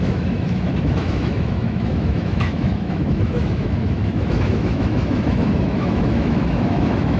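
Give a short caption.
Freight train cars rolling past at a grade crossing: a steady rumble of steel wheels on the rails, with clacks at the rail joints.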